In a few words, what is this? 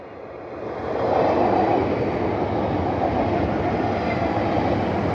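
train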